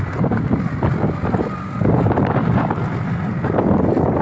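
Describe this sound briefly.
Wind buffeting the microphone of a moving motorcycle.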